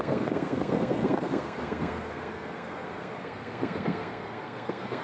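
Sandstorm wind buffeting a phone's microphone, gusting hard for the first couple of seconds and then easing to a steadier rush, with one more brief gust near the end.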